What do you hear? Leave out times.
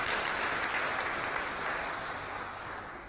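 A large audience applauding.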